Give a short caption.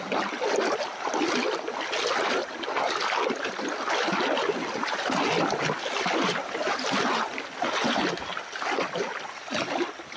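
River water rushing and splashing, uneven and continuous.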